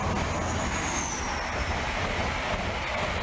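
High Speed Train (InterCity 125) running through the station at speed: a loud, steady rush of engine and wheels on rail, with a thin high whistle that falls in pitch about a second in.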